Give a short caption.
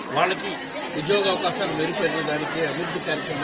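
Speech: a man talking to a bank of press microphones, with other people's voices chattering around him.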